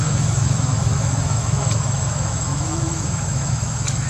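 Insects droning in a steady high-pitched whine, over a low steady rumble, with a faint click about four seconds in.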